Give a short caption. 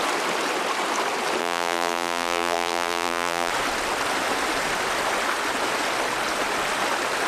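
Steady rush of running water, even and unbroken, with faint ticks here and there.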